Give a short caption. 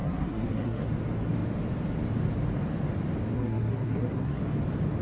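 Kintetsu 22000 series (ACE) limited express rolling slowly past along the platform, a steady rumble of wheels and running gear echoing in the underground station.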